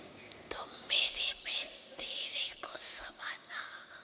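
An elderly woman speaking softly in a breathy, near-whispered voice. She speaks in several short phrases that begin about a second in.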